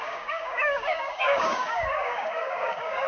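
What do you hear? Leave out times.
A pack of beagles baying without a break, many yelping cries overlapping: hounds holding a wild boar at bay.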